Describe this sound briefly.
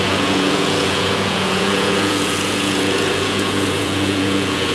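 Scag Cheetah zero-turn riding mower running steadily and cutting semi-tall bahia grass: a constant engine note with the whir of the blades.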